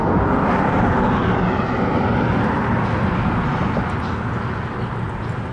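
A motor vehicle driving past, its tyre and road noise loudest about a second in and then slowly fading away.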